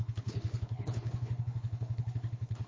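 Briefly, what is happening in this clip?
ATV engine running steadily as it tows a small trailer, a low, rapid, even pulsing.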